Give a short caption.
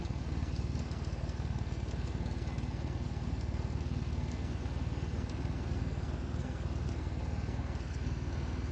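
Engine of a tempo (three-wheeled auto-rickshaw) running steadily as it drives.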